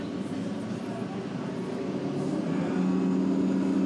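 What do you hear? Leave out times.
Cabin sound of a 2009 Orion VII NG diesel-electric hybrid city bus: a steady running hum from the drive.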